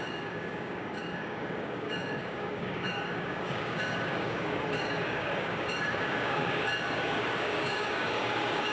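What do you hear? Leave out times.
Amtrak HHP-8 electric locomotive arriving along the platform.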